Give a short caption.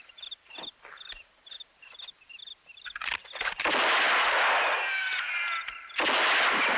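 Gunshot-and-ricochet sound collage: three sudden loud shots, each trailing off in falling whines, with smaller sharp cracks between them.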